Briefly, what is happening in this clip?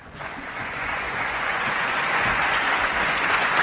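Audience applauding in a concert hall: a few scattered claps.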